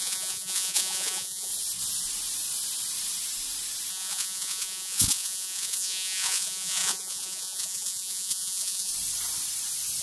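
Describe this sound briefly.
Spray polyurethane foam gun spraying insulation into a wall cavity: a steady high hiss of the foam jet.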